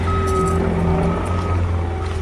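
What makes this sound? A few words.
backup alarm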